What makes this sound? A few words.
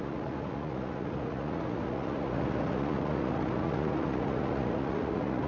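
rocket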